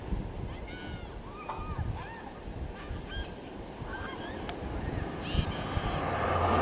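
Birds giving a series of short, arching calls, over a steady background of surf and wind. Near the end a louder rush of noise swells up.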